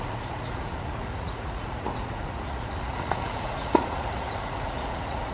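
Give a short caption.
Tennis ball hits during a rally on a hard court: a few sharp pops of racket strikes and bounces.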